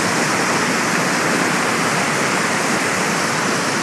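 Fast river rapids rushing, whitewater tumbling over rocks in a steady, unbroken rush of water.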